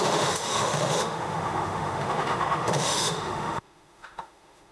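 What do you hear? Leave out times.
Benchtop drill press switched on with a click, its electric motor running with a steady hum.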